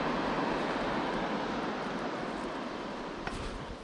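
Steady outdoor rushing noise that slowly fades out, with a faint click or two near the end.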